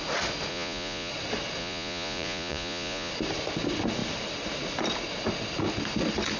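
Handling noise of a drone being boxed: a single click, then a run of short, irregular knocks and clicks in the second half as a cardboard box lid is fitted over the drone in its foam-lined box.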